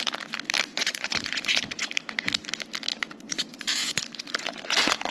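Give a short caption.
Plastic wrapper of a Panini Prestige 2023 football card pack crinkling and tearing as it is ripped open and pulled off the cards.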